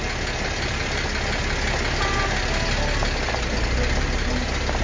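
Jeep engine running steadily with a rough, rumbling noise that slowly grows louder.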